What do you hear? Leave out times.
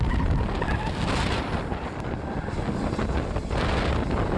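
Wind buffeting the microphone in irregular gusts, over the rumble of a moving car.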